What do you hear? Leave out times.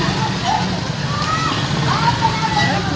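Street sound from a handheld phone recording: motorcycle engines running close by, with people's voices calling out over the traffic noise.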